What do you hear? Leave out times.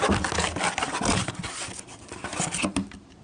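Cardboard coin box being torn open and its flaps pulled back by hand.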